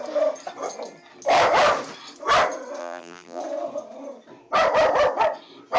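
Dog barking in loud, sharp barks: a few single barks, then a quick string of several, in alarm at an open umbrella being waved at it.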